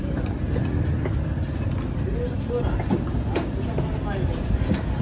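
A long knife slicing a large fish on a wooden chopping block, with a few short sharp knocks of the blade. Behind it runs a steady rumble of background noise with faint voices.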